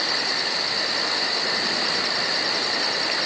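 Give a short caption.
Steady chorus of insects, several shrill trills at different pitches held without a break, with a very high, rapid pulsing above them.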